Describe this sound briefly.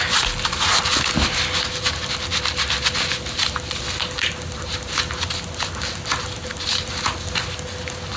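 Oakley gloves being pulled on and worked over the hands: soft fabric rustling and scuffing with scattered small sharp clicks and taps.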